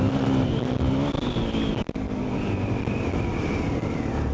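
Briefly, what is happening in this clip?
2003 Suzuki DR-Z400E's single-cylinder four-stroke engine running under throttle while riding, its pitch rising and falling a little with the throttle.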